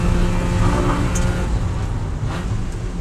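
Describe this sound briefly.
Spec Miata's four-cylinder engine running at high revs, heard from inside the cockpit.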